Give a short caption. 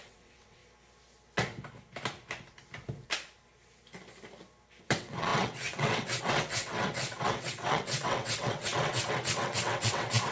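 Hand-pulled manual food chopper chopping onion: scattered clicks and knocks of the plastic lid and bowl being handled.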